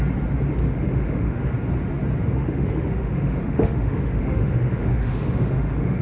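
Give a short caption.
MBTA Red Line subway train running through a tunnel, heard from inside the car: a steady low rumble.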